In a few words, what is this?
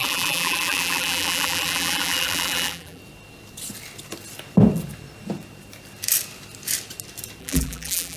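whipped cream can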